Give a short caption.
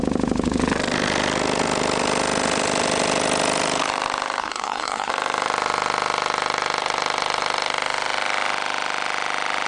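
A bare 12-inch Audio System Radion subwoofer driven far past its limits by a low test tone, its cone making huge excursions.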